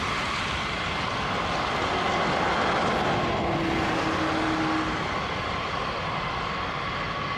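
The eight Pratt & Whitney TF33 turbofan engines of a Boeing B-52H Stratofortress running at taxi power as the bomber rolls along the taxiway: a steady jet rush with a thin whine in it.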